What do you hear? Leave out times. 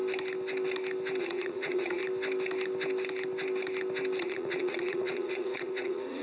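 Model Heisler V-twin steam engine running on compressed air from a small spray compressor: a rapid patter of exhaust beats and valve-gear clatter over a steady hum.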